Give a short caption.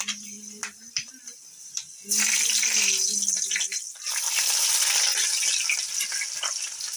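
Hot oil sizzling in a small metal kadai as ingredients go in and are stirred.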